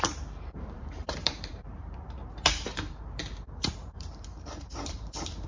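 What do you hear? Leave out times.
Scattered small clicks and taps of hand tools and leather pieces being handled on a workbench cutting mat.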